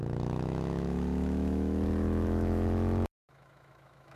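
Motorcycle engine accelerating, its pitch rising steadily for about three seconds, then cut off abruptly. A much quieter tractor engine idling starts right after.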